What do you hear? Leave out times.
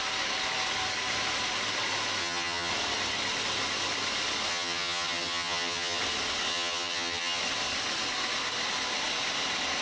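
Band sawmill cutting lengthwise through a squared beam of hard small-leaf acacia wood, the blade running steadily through the cut. It makes a constant, even hiss with a faint steady whine.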